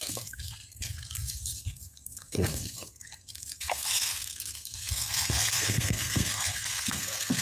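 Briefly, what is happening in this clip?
Small open fire of dry twigs crackling and popping.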